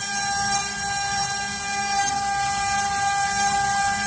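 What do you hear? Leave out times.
CNC wood router's spindle running with a steady high whine as its bit carves a relief into a wooden panel.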